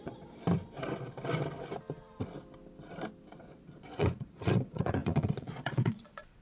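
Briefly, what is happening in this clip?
Hex key turning the chainring bolts of a Sugino 75 aluminium crankset.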